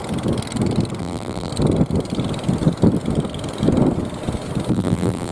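Wind buffeting the microphone in irregular gusts over a steady wash of surf.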